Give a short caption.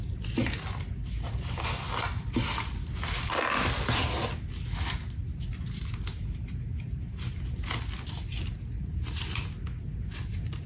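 Gloved hands handling the plastic and fabric layers of a shot armor plate on a wooden table.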